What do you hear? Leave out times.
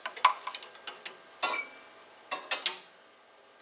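Wrench clicking and clinking on the steel injector fuel-line fittings of a John Deere 5400 diesel engine as they are tightened back up after bleeding air from the fuel system.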